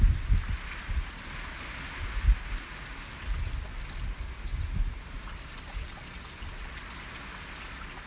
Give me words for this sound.
Soundscapes > Nature
Atmospheric river 10/24/2021
Heavy downpours called Atmospheric rivers , California
heavy-rain, nature, atmospheric-river, rain, field-recordings